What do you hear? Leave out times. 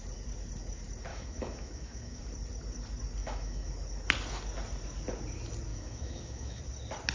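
Crickets trilling steadily in a high thin tone, with a log fire giving scattered crackles and pops.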